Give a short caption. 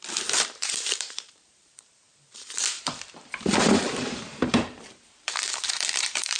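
Rummaging through paper tea boxes and tea-bag sachets in a drawer.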